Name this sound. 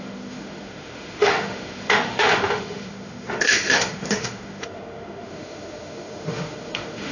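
kettle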